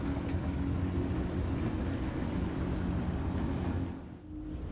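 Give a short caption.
Motorboat engine running steadily as it passes, a low drone with a steady hum over a rumble.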